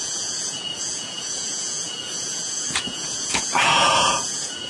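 Crickets chirping steadily in the background. About three and a half seconds in there are two light clicks, followed by a short breathy sound, the loudest thing heard.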